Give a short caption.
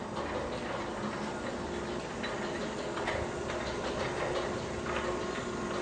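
Automatic sliding gate running along its ground track on its freshly replaced wheels: a steady motor hum with the rolling of the wheels and light rattling clicks.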